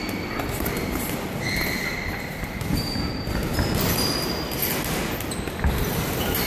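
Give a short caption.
Boxing sparring in a ring: footsteps shuffling on the canvas with short, scattered sneaker squeaks and irregular thuds of gloved punches landing.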